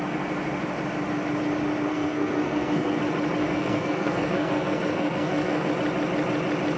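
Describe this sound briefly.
Napkin paper folding machine running with a steady mechanical hum and a fast pulsing rhythm.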